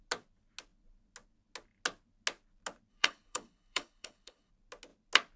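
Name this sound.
magnetic balls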